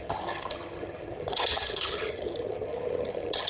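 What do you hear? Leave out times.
Plastic spoon stirring sticky red slime packed with foam beads in a plastic bowl: wet clicks, squelches and scrapes of the spoon against the bowl.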